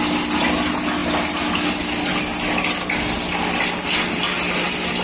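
Steady low hum of aquarium equipment with a faint watery wash. Over it, a high-pitched chirp repeats evenly about twice a second.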